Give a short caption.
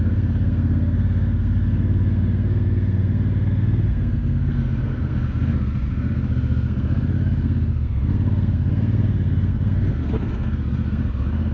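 2018 Honda Africa Twin Adventure Sports DCT's parallel-twin engine running steadily on a dirt track, its note changing a few times as the speed changes, with occasional short knocks.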